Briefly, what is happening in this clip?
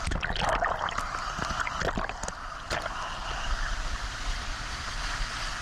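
Whitewater of McDonald Falls rushing and splashing in a steady roar of noise, heard close from water level.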